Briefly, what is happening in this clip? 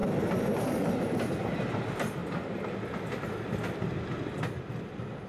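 Steam-hauled train of vintage passenger coaches running past, its wheels clattering over the rail joints.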